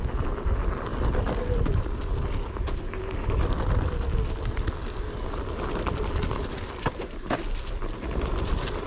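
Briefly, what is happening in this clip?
Onewheel electric board riding along a dirt trail: the hub motor's whine wavers up and down with speed, over a heavy rumble of wind on the microphone and the tyre rolling on dirt, with scattered knocks from bumps in the trail.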